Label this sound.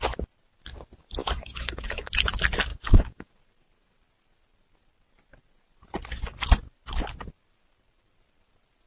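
dog chewing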